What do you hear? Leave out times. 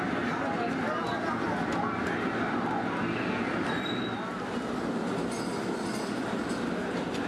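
Electric noodle-rolling machine running with a steady rumble and hum, with several people talking over it.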